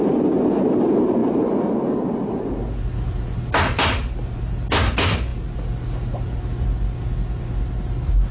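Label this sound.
knocks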